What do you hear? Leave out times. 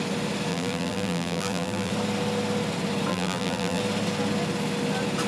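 Steady mechanical hum with a constant mid-pitched whine running underneath, and a few faint clicks.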